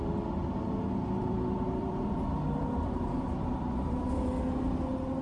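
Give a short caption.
Interior sound of a 2004 Neoplan electric trolleybus driving: several motor whines that slide up and down in pitch with the bus's speed, over a steady road rumble.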